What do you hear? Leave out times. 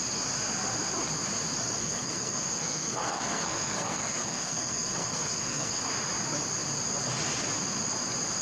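Steady chorus of forest insects: an unbroken, high-pitched two-tone drone, faint.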